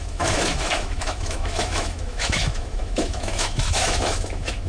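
Irregular footsteps and scuffs: a string of short scrapes and knocks, with a few louder ones about halfway through and near the end.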